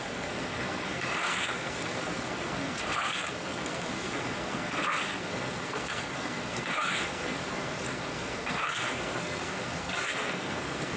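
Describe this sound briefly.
Chestnuts and hot black roasting stones rattling and scraping in a large iron roasting pan as they are stirred.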